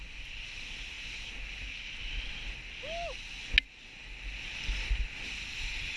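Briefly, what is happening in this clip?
Skis hissing through deep powder snow, with wind rushing over the microphone and a low rumble, broken by a few sharp clicks.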